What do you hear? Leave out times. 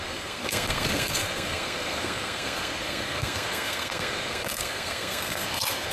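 Scattered sharp metallic clicks and clatters of camping gear being handled and set down, such as a folding table, over the steady rush of a nearby stream.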